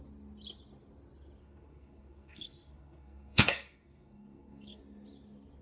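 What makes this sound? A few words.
air rifle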